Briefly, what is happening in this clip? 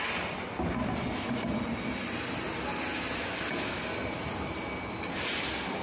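Scattered clicks, knocks and rubbing of parts and tools being handled on a workbench over steady background noise.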